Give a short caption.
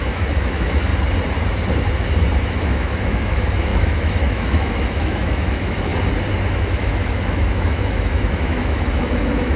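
Double-stacked container freight train rolling past, its wagons' wheels giving a steady, unbroken rumble on the rails.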